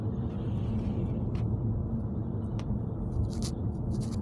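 Car driving on the road, heard from inside the cabin: a steady low hum of engine and tyre rumble, with a few faint clicks.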